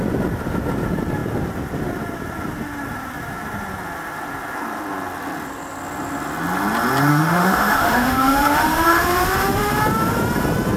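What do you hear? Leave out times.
Electric motorcycle's axial-field DC motor drive whining as the bike rides.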